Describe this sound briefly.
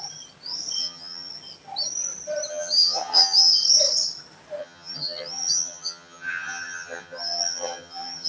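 Swifts calling: faint, short, shrill high-pitched calls repeated in quick series, with a few softer, lower notes between them.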